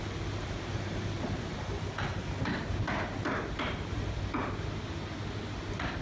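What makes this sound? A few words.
knocking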